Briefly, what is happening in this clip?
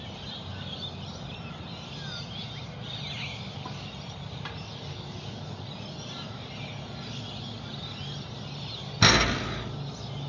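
Two loud knocks on the steel doors of a shipping container as a climber's hands and feet strike the door and its locking bars.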